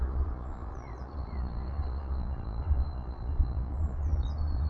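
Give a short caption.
Wind rumbling on the microphone, with birds singing thin, falling whistles and a longer high trill over it.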